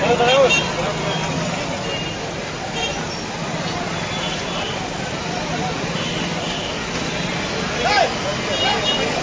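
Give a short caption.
Busy street noise: several voices talking over one another.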